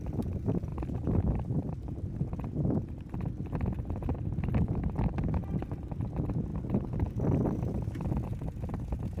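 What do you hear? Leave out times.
Wind buffeting the microphone of a camera riding on a moving bicycle: a continuous low rumble with frequent short knocks and rattles from the bike and road surface.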